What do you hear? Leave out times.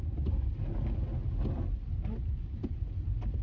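Heavy rain on a moving car, heard from inside the cabin: many small raindrop taps on the windshield and roof over a steady low road rumble. The rumble eases briefly.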